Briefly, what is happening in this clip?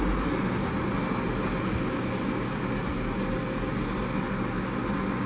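Steady mechanical hum of a running motor with a few faint held tones.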